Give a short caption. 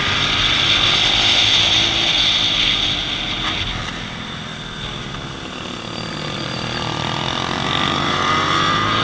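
Motorcycle engines revving up and down as the bikes accelerate out of and slow into the corners of a tight track, heard from onboard with a steady rush of wind and road noise.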